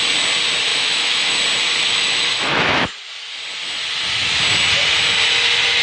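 Handheld angle grinder running with a steady high whine. About three seconds in, the sound drops off abruptly, then builds back up to full speed over the next second or two.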